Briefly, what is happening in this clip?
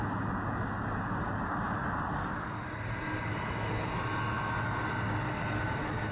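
Boeing 747 Dreamlifter's four turbofan jet engines running on the runway: a steady rush with a held whine.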